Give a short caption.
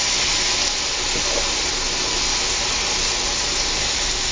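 Marinated chicken thigh pieces sizzling in hot olive oil on a preheated griddle: a steady, even hiss as the meat starts to sear.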